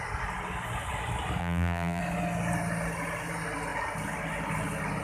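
Massey Ferguson 9500 tractor's diesel engine running steadily under load while pulling a disc harrow.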